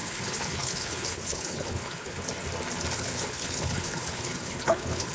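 Beaten egg frying in hot oil in a pan: a steady sizzle with fine crackling.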